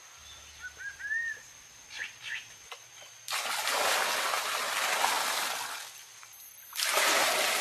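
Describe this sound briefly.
Water poured from an earthenware pot, gushing and splashing into a pool, in several separate pours that start and stop abruptly.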